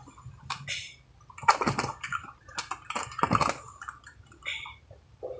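Close handling noises: scattered small clicks, rustles and scrapes of hands working with fishing gear, with the busiest, loudest stretches about one and a half and three and a half seconds in.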